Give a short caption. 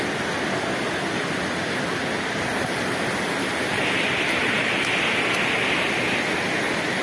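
Steady rush of falling and flowing water, an even roar with a higher hiss that swells and fades a few times.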